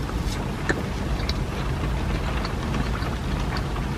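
Low, steady hum of a car cabin, with faint scattered ticks and clicks over it.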